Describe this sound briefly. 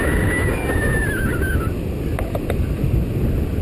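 Wind buffeting the microphone of an action camera on a paraglider in flight, a steady low rumble.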